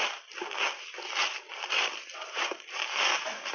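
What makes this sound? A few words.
ice chewing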